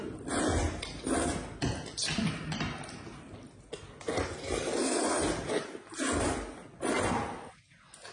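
Two people slurping noodles, a run of quick slurps with a longer one lasting over a second about four and a half seconds in.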